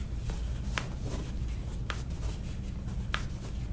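Toe joints being pulled and popping during a chiropractic toe adjustment: three sharp cracks about a second apart. A paper towel rustles under the gripping hands in between.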